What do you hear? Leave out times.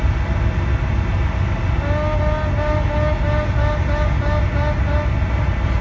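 Steady low mechanical rumble, like engine or traffic noise.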